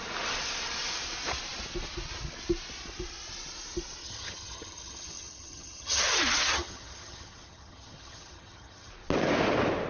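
Funke star rocket's fuse hissing and crackling for several seconds after being lit, then the rocket launching with a loud whoosh about five and a half seconds in. Near the end a sharp bang as it bursts into stars.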